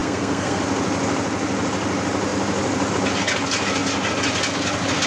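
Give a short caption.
Areca nut husking machine driven by belt from an 8 hp single-cylinder diesel engine, running with a steady drone.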